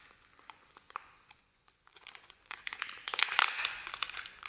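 Hands tearing open the plastic wrapper of a packaged snack cake: a few scattered crinkles at first, then a dense run of crinkling and tearing from about halfway through.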